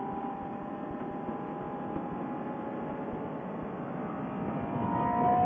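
Sport motorcycle engine running at road speed under wind noise, its note slowly rising in pitch and getting louder near the end as the bike speeds up.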